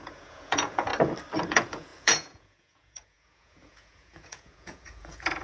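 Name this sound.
gate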